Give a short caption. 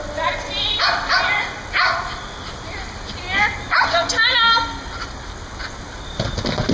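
Dog barking at intervals, mixed with a handler's short called-out cues to the dog as it runs an agility course.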